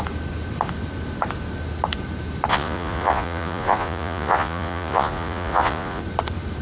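Sharp, evenly spaced ticking, about three ticks every two seconds, over a faint steady low hum.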